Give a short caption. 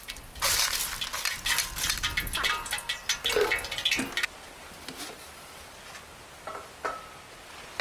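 Scorpions being stirred in fizzing cola in an aluminium basin: stretches of fizzing, sloshing and rustling, with metal tongs clinking against the bowl.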